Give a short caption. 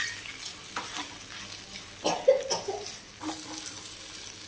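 Goat intestine (boti) with onions sizzling as it fries in oil in a steel kadai, while a perforated steel ladle stirs it, scraping and clicking against the pan at irregular moments.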